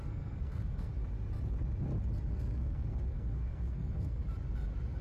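A car driving along a rough dirt off-road track: a loud, steady low rumble.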